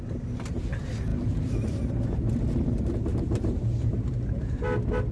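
Toyota Vista's engine and road noise heard from inside the cabin while driving: a steady low rumble that grows a little louder after about a second.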